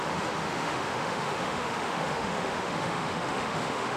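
Inside a moving MR-63 rubber-tyred metro car: the steady, loud running noise of the train in motion.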